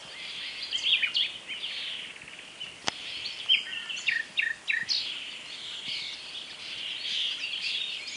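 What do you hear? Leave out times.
A chorus of many small birds chirping and singing at once, with dense, overlapping high-pitched calls and no pause.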